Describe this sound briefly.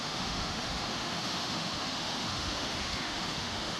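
Small woodland stream trickling and splashing over stones and fallen branches: a steady, even rush of flowing water.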